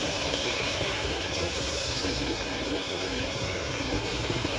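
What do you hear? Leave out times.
Steady whine and rush of a jet turbine running at low power, with wind buffeting the microphone.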